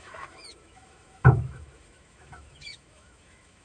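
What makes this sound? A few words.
air rifle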